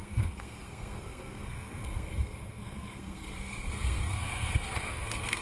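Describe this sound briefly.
Rigid inflatable boat under way at speed: a rush of wind and water spray along the hull, heard through a sealed waterproof camera case, with surges of low rumble.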